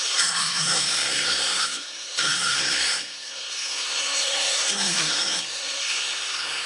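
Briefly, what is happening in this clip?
Draper 600 W angle grinder running at speed with a high whine, its grinding wheel biting into a steel bar in about three short passes; the motor's pitch dips under each bite.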